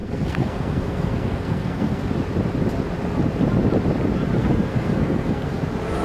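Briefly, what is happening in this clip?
Wind buffeting the microphone with a low rumble.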